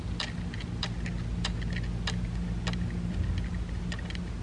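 Regular sharp ticking, a little under two ticks a second, over a steady low hum.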